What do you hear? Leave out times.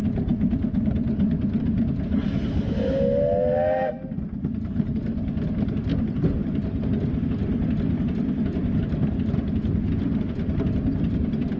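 7¼-inch gauge miniature steam locomotive running along the track, with a steady rumble.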